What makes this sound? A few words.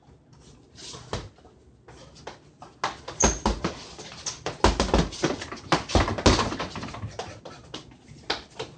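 punching bag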